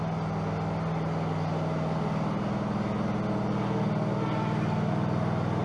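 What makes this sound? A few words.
lawn mower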